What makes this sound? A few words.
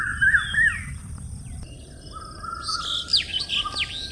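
bird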